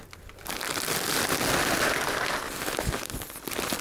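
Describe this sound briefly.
Plastic bag of raised bed soil mix crinkling and rustling as the soil is tipped out and worked in the planter, with a few sharp crackles.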